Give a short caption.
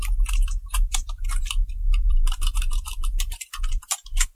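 Computer keyboard typing.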